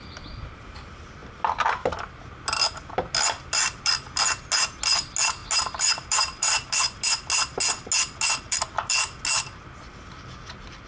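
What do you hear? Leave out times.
Ratchet wrench clicking as it backs out the bolt under the injector driver box.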